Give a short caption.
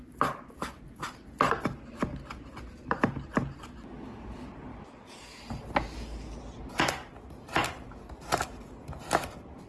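Knife chopping food on a cutting board.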